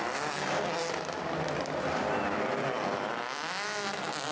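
World Rally Car turbocharged four-cylinder engines at racing revs. Near the end the engine note climbs, drops and climbs again through gear changes, with scattered pops and crackles from the anti-lag system.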